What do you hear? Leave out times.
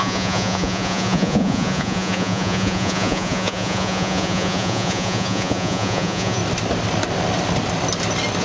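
Rear-loading garbage truck running steadily as its hydraulic packer blade cycles, with trash tipped into the hopper clattering and clinking.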